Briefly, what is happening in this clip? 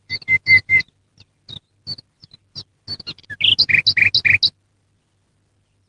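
A bird chirping: a string of short, high chirps that quickens into a fast run of louder notes.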